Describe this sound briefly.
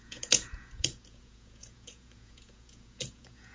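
Lock pick working the pins of a brass Falcon pin-tumbler lock cylinder under tension: scattered small sharp clicks, irregularly spaced.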